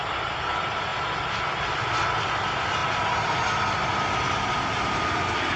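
Airbus A330-343 airliner's Rolls-Royce Trent 700 turbofans during the landing flare and touchdown: a steady jet roar with a high whine that slowly falls in pitch.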